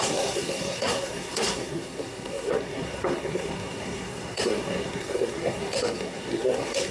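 Metal spatula clinking against the gas burner and its grate as a rice-flour bhakri is turned over the open flame: about ten sharp, irregular clinks.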